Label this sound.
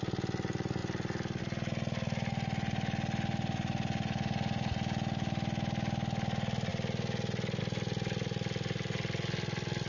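tractor engine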